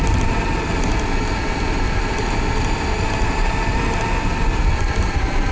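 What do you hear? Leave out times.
Traxxas X-Maxx electric RC monster truck heard from on board: its brushless motor and drivetrain whining, the pitch rising and falling with the throttle, over a steady low rumble from the tyres on rough ground.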